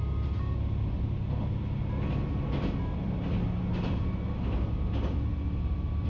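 Diesel railcar running, a steady low engine rumble with the wheels clicking over rail joints several times in the middle.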